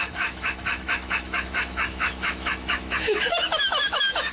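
A man laughing uncontrollably: rapid, breathy high-pitched cackles about five a second, turning into shriller squealing whoops about three seconds in.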